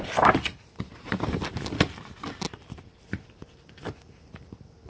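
Paper and card rustling as a vinyl record in its paper inner sleeve and a large photo insert are handled, busiest in the first couple of seconds, then only a few faint taps and ticks.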